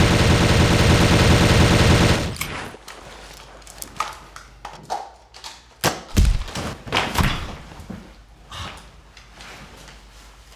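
Rapid full-auto gunfire from an airsoft rifle, stopping abruptly about two seconds in. Then a scatter of separate clicks and thumps, the heaviest about six seconds in.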